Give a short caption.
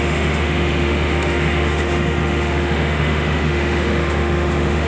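Steady drone of machinery running on an airport apron beside a parked turboprop airliner: a constant low hum with a steady mid-pitched tone over an even rushing noise.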